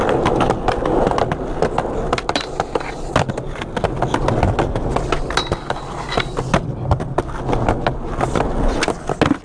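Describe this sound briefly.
Skateboard wheels rolling over concrete and asphalt with a steady low rumble, broken by many sharp clacks of the board hitting the ground.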